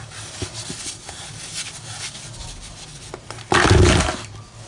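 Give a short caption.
Hands crushing a hard, over-dried block of moulded baking soda: scattered soft crunching and crumbling.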